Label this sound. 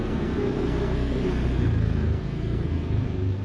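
motor scooter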